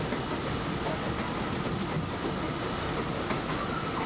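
New York City Subway J train running at speed on elevated track, heard from inside the car: a steady rumble of wheels on rail with a few short clicks.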